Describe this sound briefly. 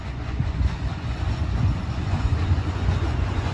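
Two-car diesel train, a KiHa 32 coupled with a KiHa 54, pulling into the station.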